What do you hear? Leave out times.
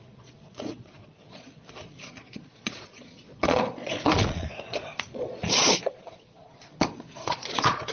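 Hard plastic lunch box containers, lids and a plastic spork being handled and set down: scattered light clicks and taps of plastic on plastic.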